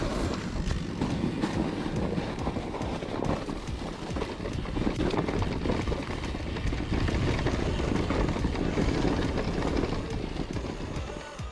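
Mountain bike riding over rough ground: a steady rumble with constant rattling and knocking from the tyres and bike, easing off a little near the end.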